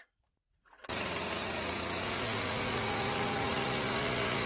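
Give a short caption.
Circular saw cutting through a thick rough-cut timber beam, in several long stretches separated by short pauses and a few knocks. In the last stretch the saw runs louder, and its pitch drops as the motor winds down just before it stops.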